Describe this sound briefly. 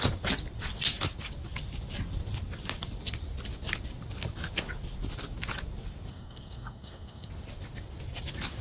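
Glossy slime being mixed and squished by hand, making irregular sticky clicks, pops and crackles.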